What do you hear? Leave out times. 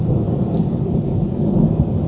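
Distant thunder rolling.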